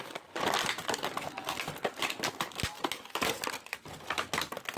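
Plastic toy packaging crinkling and crackling as it is handled, a dense run of irregular crackles and clicks.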